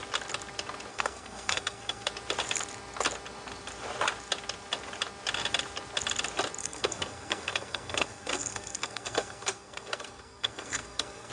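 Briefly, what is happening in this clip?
Cloth rag rubbing over the clear plastic lens of an instrument cluster, wiping off window cleaner, with many quick irregular clicks and taps from the plastic cluster housing being handled.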